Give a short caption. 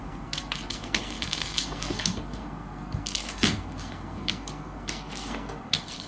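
A cat playing with a hard dried persimmon seed on a wooden floor: irregular sharp clicks, taps and crunches in clusters.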